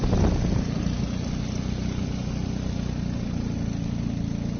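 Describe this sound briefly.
Small motorboat's engine running steadily under way, with wind and water rushing past.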